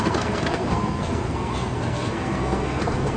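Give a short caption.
Inside a 2010 NABI 416.15 transit bus under way.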